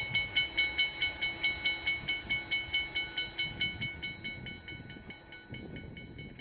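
Railroad crossing bell ringing rapidly, about five strikes a second, over a low rumble. The ringing fades away near the end.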